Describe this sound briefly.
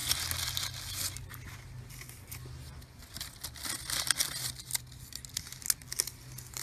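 Fingers pressing tulip bulbs into dry potting soil in a clay pot: scratchy rustling and crunching of soil and papery bulb skins in several bursts, with sharp little clicks, over a steady low hum.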